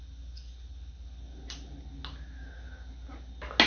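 A few scattered soft clicks and taps from handling a small cosmetic product's packaging, with a sharper, louder click near the end.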